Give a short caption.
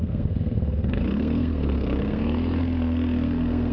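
Quad (ATV) engine heard from on board over a rough dirt track.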